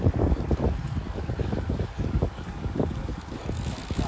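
Wind buffeting the microphone of a camera carried on a moving road bicycle, in irregular low gusts.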